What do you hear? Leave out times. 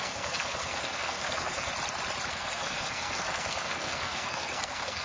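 Shallow water rushing and splashing over ground right at the microphone: a loud, steady gush.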